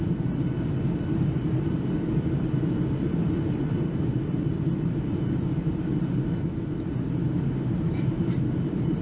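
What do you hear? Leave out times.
Cabin noise inside a Boeing 737-800 in flight: a steady low roar of airflow and CFM56-7B engines, with a faint steady hum above it.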